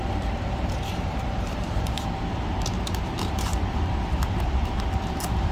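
Donruss Optic football cards sliding and flicking against each other as they are flipped through by hand: a run of light, irregular clicks over a steady low hum.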